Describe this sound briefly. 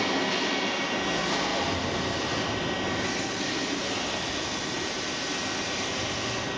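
Steady whir and hiss of a Starvision AC5 CNC machining centre running through an automatic head change, with a constant high tone. The noise shifts several times as the ram and the head-magazine covers move.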